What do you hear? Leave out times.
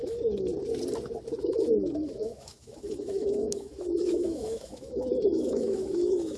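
Several Iranian high flyer pigeons cooing, with repeated warbling coos overlapping one another.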